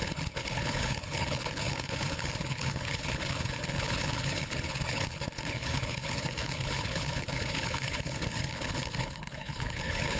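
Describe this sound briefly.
Radio-controlled car's motor and drivetrain running as it drives over patio paving slabs, heard from a camera mounted on the car.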